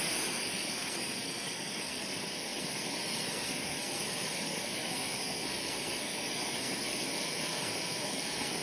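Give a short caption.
KJ66 model jet turbine running steadily: a dense rushing noise with a faint high whine.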